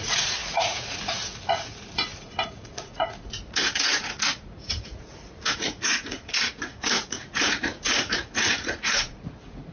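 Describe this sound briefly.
Kitchen utensils knocking and scraping against cookware as food is stirred.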